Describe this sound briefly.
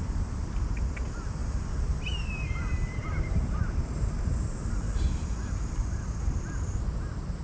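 Outdoor ambience: a steady low rumble under a constant high insect drone.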